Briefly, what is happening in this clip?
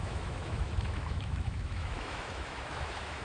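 Small waves breaking and washing up a sand-and-pebble beach.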